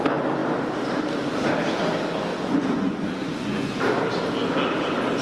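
Steady din from a large audience in an echoing hall: many people moving and murmuring at once.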